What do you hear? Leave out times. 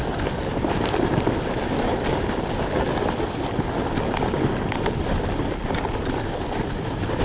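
Sled sliding fast down a packed-snow track: a continuous scraping hiss from the runners on the snow, with wind buffeting the microphone.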